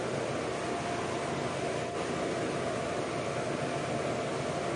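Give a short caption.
Corn mill running steadily while grinding maize into grits, a constant machine drone with a steady hum.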